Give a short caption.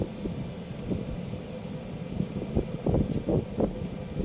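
Gusty wind buffeting the microphone over a steady low rumble.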